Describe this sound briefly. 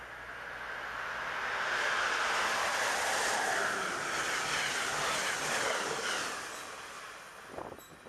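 Amtrak electric passenger train with Amfleet coaches passing at speed without stopping.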